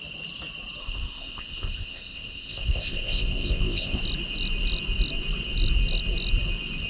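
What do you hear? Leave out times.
Insects chirping in a steady high trill.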